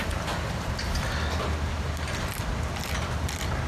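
Knife scraping and working inside a flounder's gutted belly cavity on a wooden table: a few faint, scattered scrapes and clicks over a steady low hum.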